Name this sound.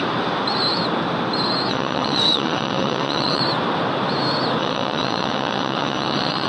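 eaglet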